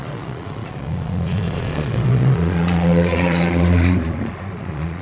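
A vehicle engine running. It gets louder through the middle and eases off near the end.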